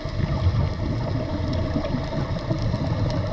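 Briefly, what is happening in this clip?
A scuba diver breathing through a regulator underwater.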